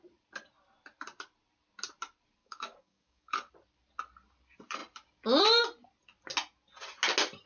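People gulping water from plastic bottles: a string of short swallowing clicks, roughly one or two a second. A brief voiced sound, rising then falling in pitch, comes about two-thirds of the way in and is the loudest thing.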